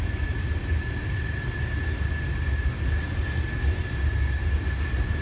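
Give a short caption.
Passing train's steel wheels squealing against the rail in one steady high-pitched squeal, over the low rumble of the moving cars. The squeal is typical of wheel flanges grinding through a tight curve such as the Horseshoe Curve.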